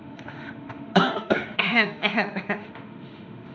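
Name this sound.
cough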